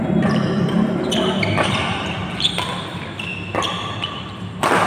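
Badminton rally: rackets striking the shuttlecock several times, roughly once a second, the sharpest hit just before the end.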